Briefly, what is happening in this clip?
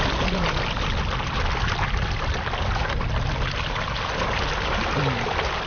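A crowd of carp and tilapia splashing and churning at the water's surface as they feed on thrown pellets.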